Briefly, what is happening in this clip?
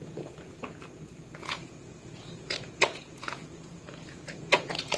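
Hands lathering a bar of Sehat red soap in a basin of soapy water: wet squishing and squelching of foam and water, with irregular sharp squishes.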